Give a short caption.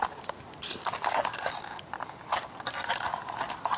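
Close camera handling noise: a run of irregular clicks, taps and scuffs as the camera is picked up and repositioned.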